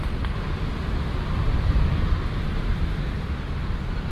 in the park, birds, A group of old people playing croquet on the green space, wind, Binaural recordings, Sony PCM D100+ Soundman OKM II